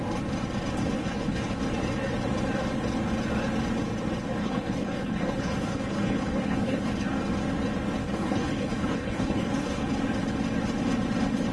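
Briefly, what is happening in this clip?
Cross-Channel car ferry's engines and machinery droning steadily under way, a low hum with several steady tones, heard from the open deck.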